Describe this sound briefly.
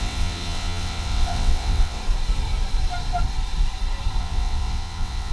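Steam train of BR Standard Class 4MT 2-6-4 tank engine 80151 and its coaches moving along the platform: a steady hiss of steam over the rumble of wheels on rail.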